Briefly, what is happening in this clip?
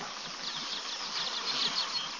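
Daytime bush ambience.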